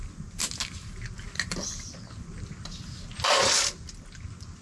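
Cats crunching dry kibble: a few sharp crunches and clicks. About three and a half seconds in, a brief louder rattle as dry cat food is tipped into a steel bowl.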